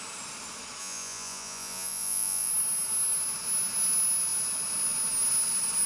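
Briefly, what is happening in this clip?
Small model jet turbine engine running.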